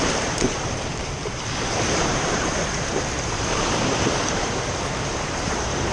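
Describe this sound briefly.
Small waves washing up over a pebble shore and draining back.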